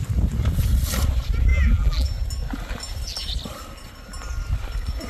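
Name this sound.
wind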